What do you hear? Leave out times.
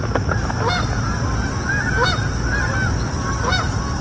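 A flock of birds calling over and over, many short pitched calls overlapping, with a steady high hiss underneath.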